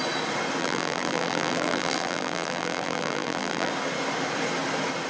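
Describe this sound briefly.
Vintage belt-driven machine tools running: flat belts turning over spoked pulleys with shafting and gearing, a steady mechanical running noise that holds level throughout.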